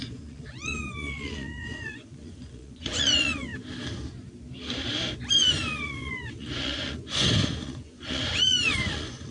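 A newborn kitten mewing four times, thin and high-pitched, each mew falling in pitch. There is a soft rustle of handling about seven and a half seconds in.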